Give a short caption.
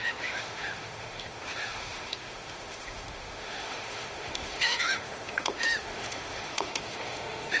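Geese honking in quick repeated calls, in two bouts.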